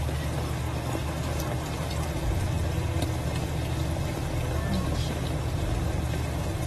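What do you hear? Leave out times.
Chicken, sauce and broccoli simmering in a covered pan under a glass lid: a steady soft bubbling, over a constant low hum.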